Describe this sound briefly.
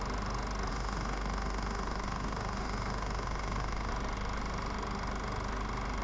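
Steady whirr and hum of a running film projector, with hiss and no change throughout.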